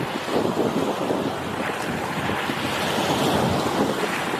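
Small waves breaking and washing up on a sandy shore, a steady rushing surf that swells a little midway, with wind buffeting the microphone.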